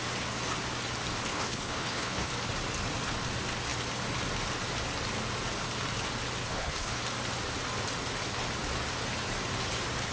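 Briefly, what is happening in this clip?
Steady rain falling and pattering on a surface.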